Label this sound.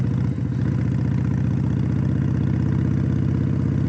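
motorcycle engine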